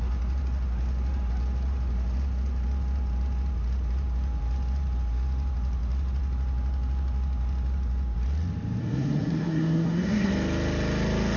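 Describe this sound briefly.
Twin-turbo Ford Mustang's 5.0 Coyote V8 idling with a steady low rumble at the starting line.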